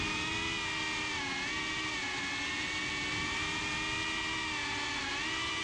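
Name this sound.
drone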